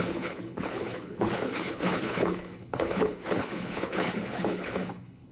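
Upturned plastic bowls being slid and shuffled around on a wooden tabletop: a continuous scraping rub that drops away briefly near the end.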